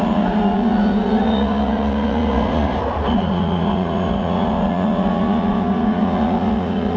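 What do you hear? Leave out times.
Ford Escort Mk2 1300 rally car's four-cylinder engine under hard acceleration, heard from inside the cabin.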